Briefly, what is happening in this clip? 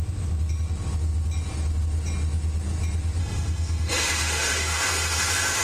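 A steady low rumble.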